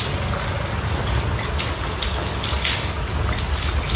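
Rain falling, with scattered drops tapping sharply at irregular intervals over a low steady rumble.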